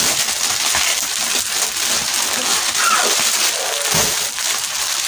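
Rustling and crackling noise with scattered short clicks, and a faint voice in the background about two and a half seconds in.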